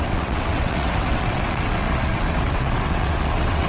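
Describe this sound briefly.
Three-axle Citybus double-decker diesel bus pulling away from a stop and driving past: a steady low engine rumble with a drive whine that climbs in pitch as it gathers speed.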